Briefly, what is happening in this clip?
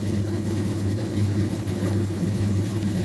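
Old washing machine running with a steady low motor hum that holds unchanged throughout.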